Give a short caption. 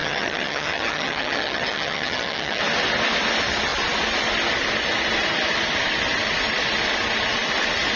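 Band sawmill running, its thin band blade ripping lengthwise through a squared teak beam: a steady, even sawing noise with a constant whine.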